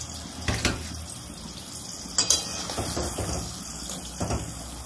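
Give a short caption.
Mustard gravy simmering in an aluminium wok.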